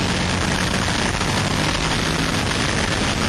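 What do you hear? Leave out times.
Suzuki SV650's V-twin engine running hard on a track lap under heavy wind rush on the bike-mounted microphone.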